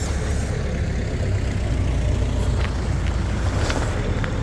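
Absima Sherpa electric RC crawler creeping downhill over dirt and gravel, its motor and gears giving a faint steady whine, with a few small clicks of stones under the tyres over a steady low rumble.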